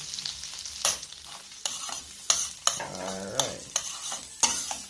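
Minced garlic, ginger and pepper sizzling in melted butter in a metal pot, with a steady hiss, while a metal spoon stirs the sauce and clicks against the pot several times.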